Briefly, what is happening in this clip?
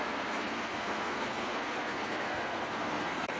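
Steady, unbroken hiss of heavy rain.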